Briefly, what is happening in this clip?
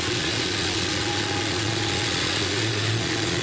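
Diesel pulling tractor's engine running at the starting line, hooked to the sled.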